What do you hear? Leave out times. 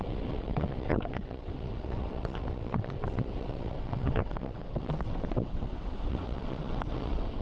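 Small waterfall pouring and splashing onto rock and into a pool at close range, a steady rushing with low rumble on the microphone and scattered sharp spatters of drops.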